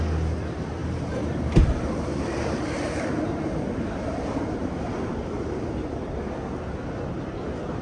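City street noise with the rumble of traffic. A low engine hum cuts off at a sharp knock about one and a half seconds in.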